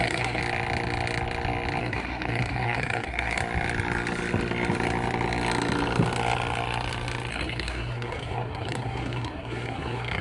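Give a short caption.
HVAC vacuum pump running with a steady, even motor hum while it pulls a vacuum on an air-conditioning line set.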